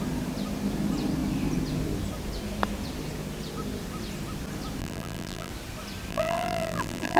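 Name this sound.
golf putter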